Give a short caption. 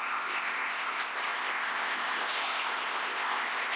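Audience applauding.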